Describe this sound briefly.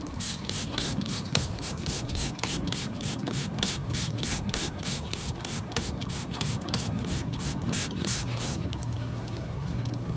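Hand trigger spray bottle squirting foaming coil cleaner onto a mud-caked radiator core.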